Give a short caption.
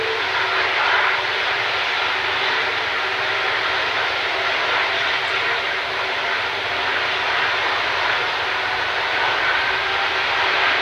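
Airbus A330 jet engine running steadily on the ground during an engine run-up test, an even, unbroken rushing noise.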